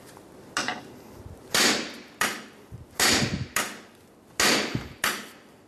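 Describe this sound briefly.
A hammer strikes a steel pry bar wedged under the inner CV joint cup of a 2007 Toyota Camry's front right CV axle, to drive the axle out of the transmission. There are about eleven sharp metal strikes at an uneven pace, each ringing briefly. The axle is stuck in its intermediate bearing bracket, which this axle often sticks in.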